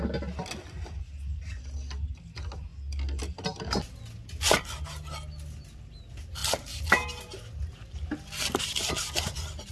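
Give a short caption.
Food-preparation sounds: a hand shredder rasping strips off a vegetable into a steel bowl, a cleaver knocking on a wooden chopping board over lemongrass, and steel bowls clinking. These come as scattered knocks and scrapes.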